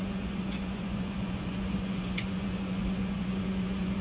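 Steady cabin drone inside a taxiing Boeing 717: its two rear-mounted Rolls-Royce BR715 engines at low thrust and the cabin air supply, with a steady low hum. Two short high clicks, one about half a second in and a sharper one near the middle.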